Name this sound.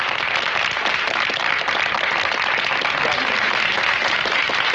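crowd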